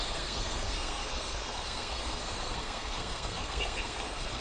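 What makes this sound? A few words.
bird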